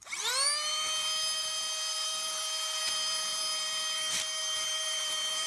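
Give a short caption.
Canless Air O2 Hurricane electric air duster's motor spinning up into a loud, steady high whine with several overtones.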